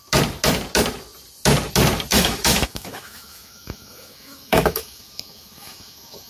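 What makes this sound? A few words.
bamboo strikes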